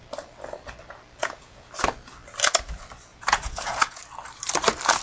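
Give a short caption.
Trading-card box and packs being handled and opened by hand.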